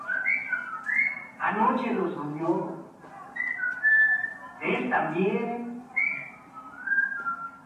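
Film soundtrack: short whistled phrases answering short bursts of a voice in turn, the voice about two and five seconds in and the whistling between.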